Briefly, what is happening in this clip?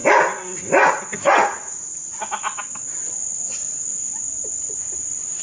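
Crickets chirring in one steady high-pitched note.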